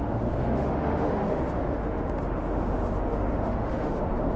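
Steady wind and road noise from riding a Harley-Davidson LiveWire electric motorcycle, with a faint whine from its electric motor.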